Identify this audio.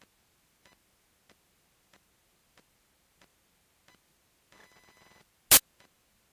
ems Smartphone
Electromagnetic waves of a smartphone recorded with a pickup.
smartphone, technology, electromagnetic-waves